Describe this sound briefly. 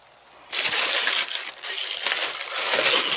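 Thin plastic film covering a glass mixing bowl crinkling loudly as it is handled and pulled off.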